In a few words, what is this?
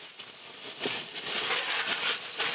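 stove assembly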